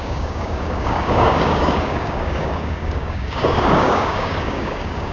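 Shallow water sloshing around a wading angler's legs, two slow swells about two and a half seconds apart, over a steady low rumble of wind on the microphone.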